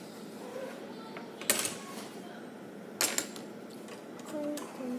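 Lego plates being pressed together on a tabletop, with two sharp plastic clicks about a second and a half apart and a few fainter taps.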